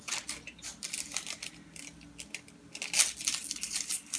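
Crinkly plastic wrapping of an LOL Surprise accessory packet being pulled open by hand: a run of short crackles and rustles, loudest about three seconds in.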